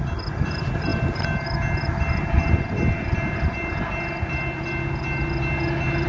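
Railroad crossing bell ringing steadily and rapidly. Under it, an approaching train's horn sounds steadily and grows louder over the last couple of seconds, over a low rumble.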